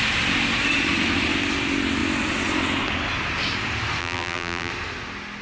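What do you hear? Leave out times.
A vehicle engine running steadily, with road traffic noise.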